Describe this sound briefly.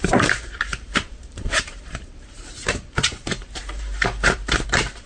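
Tarot cards being shuffled by hand.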